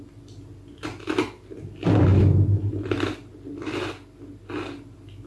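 A crisp kamut cracker being bitten and chewed: a series of short crunches a little under a second apart, the loudest about two seconds in.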